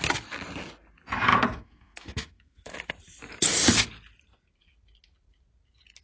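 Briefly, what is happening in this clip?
Rubber balloons being handled and cut with scissors.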